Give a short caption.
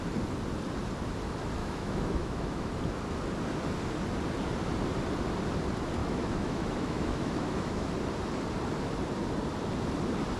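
Ocean surf washing onto the beach, with wind rumbling on the microphone.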